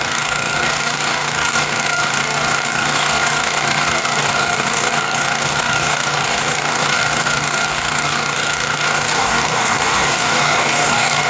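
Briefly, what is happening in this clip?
Jansen HS-22A62 log splitter's 6.5 PS OHV petrol engine running steadily while the hydraulic splitting wedge presses into a large log, its pitch shifting slightly a few times.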